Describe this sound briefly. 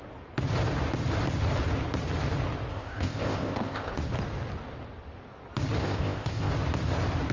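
Aerial firework shells bursting in rapid, irregular succession.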